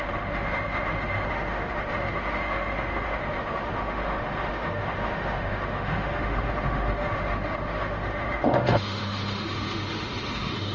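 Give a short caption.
Parts washer's pump running steadily, pushing cleaning fluid through the flow-through brush as a metal bicycle pedal is scrubbed.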